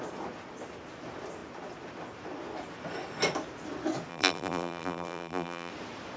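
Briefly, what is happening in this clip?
Blacksmith's steel tongs and hand tools clanking and clinking as they are handled and knocked together.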